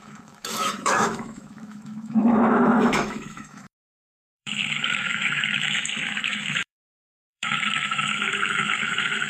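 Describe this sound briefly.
Mixed vegetable curry simmering and bubbling in a kadai, with a spoon stirring and scraping through it in half a dozen short bursts. After two brief cuts to silence, a steady hissing bubble from the simmering pan.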